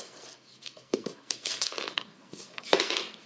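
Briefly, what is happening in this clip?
Drentsche patrijshond puppy batting and pawing a wooden hair brush across a laminate floor: irregular clattering and scraping of the brush on the boards, in short bursts with brief pauses between.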